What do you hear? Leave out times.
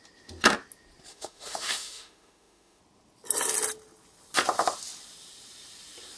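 Irregular scrapes, clicks and taps of handling at a glass beaker.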